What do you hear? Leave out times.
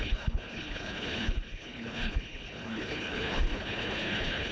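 Yamaha jet ski running at speed over choppy sea: a steady engine drone under heavy wind noise on the microphone, with irregular thumps as the hull slaps through the chop.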